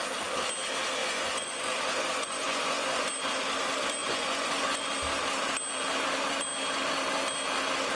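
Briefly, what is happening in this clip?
Daewoo toy washing machine running its wash: the small motor hums as the pulsator churns the water, and the built-in bell rings over and over in a steady rhythm. The bell was meant to ring only when the wash stops, but it rings throughout operation.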